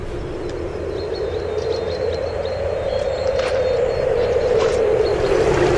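A shallow river running over stones, fading in and growing steadily louder.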